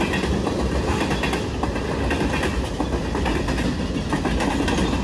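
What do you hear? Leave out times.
Train running along the track, its wheels clicking over rail joints over a continuous rumble.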